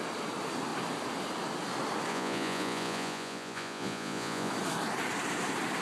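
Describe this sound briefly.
Rough ocean surf at high tide, waves breaking and foam washing up onto the sand in a steady rush.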